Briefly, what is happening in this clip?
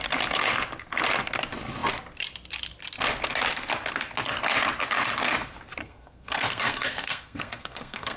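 Wax pastel crayons and coloured pencils clattering against one another and a clear plastic box as they are packed, in bursts of rattling with short pauses between.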